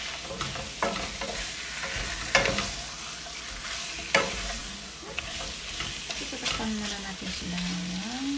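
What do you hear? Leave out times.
Chicken pieces and onions sizzling as they fry in a wok, stirred and turned with a wooden spatula that knocks and scrapes against the pan.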